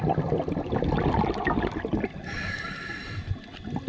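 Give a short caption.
Scuba diver breathing through a regulator, heard underwater.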